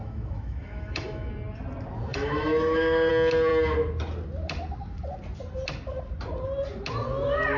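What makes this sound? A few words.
cow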